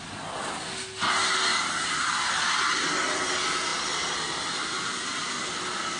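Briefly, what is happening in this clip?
Carpet-cleaning extraction wand and vacuum hose drawing air and water out of the carpet: a steady rushing hiss.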